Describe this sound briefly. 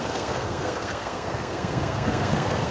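Small sea waves washing and breaking over shallow, weed-covered rocks, a steady surf wash that swells and eases gently, with wind buffeting the microphone.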